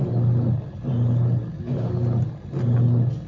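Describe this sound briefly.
Wanke Sally 5 kg semi-automatic washing machine agitating a full tub of sudsy water.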